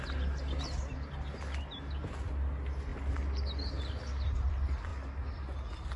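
Outdoor background noise: a steady low rumble, a few short bird chirps, and the odd faint footstep.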